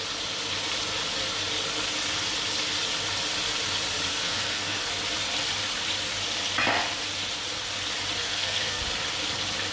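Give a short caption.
Soy-sauce and sambal mixture sizzling steadily in a hot wok while rice vermicelli is stirred and tossed through it with a wooden spatula, with a few short knocks of the spatula against the wok.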